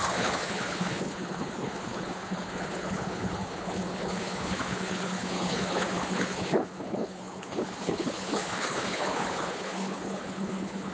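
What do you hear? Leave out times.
Small waves breaking and washing on a sandy shore.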